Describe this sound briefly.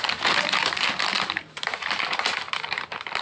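Plastic snack packet crinkling and crackling irregularly as it is handled and squeezed in the hands.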